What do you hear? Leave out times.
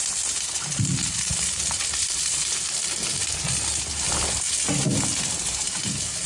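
Meat sizzling in a wire grill basket on top of a small wood-burning tent stove: a steady hiss, with a few soft thumps.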